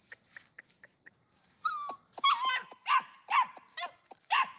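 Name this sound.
dog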